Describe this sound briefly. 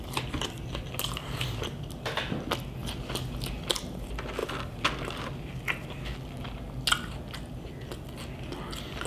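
Close-up chewing of a bite of Burger King Whopper: wet mouth smacks and clicks, steady biting and chewing.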